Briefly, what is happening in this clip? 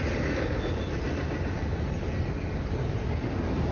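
Norfolk Southern freight train rolling past.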